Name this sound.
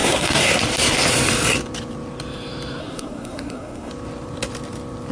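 paper bag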